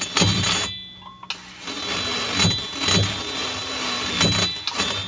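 Rotary tool spinning a burr and grinding the main transfer port of a chainsaw cylinder for porting: a short burst of cutting, then a longer run from about one and a half seconds in to near the end, with a steady high motor whine over the grind.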